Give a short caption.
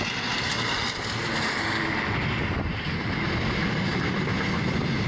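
A heavy freight train passing close by.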